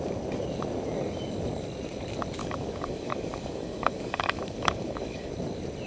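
Action camera rattling loose in its bicycle mount, clicking and knocking over the steady low rumble of the ride; the wedge that held it steady has fallen out. The sharpest cluster of rattles comes about four to five seconds in.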